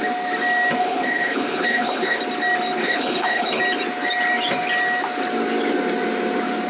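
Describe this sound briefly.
3D printer running, its stepper motors whining in steady tones.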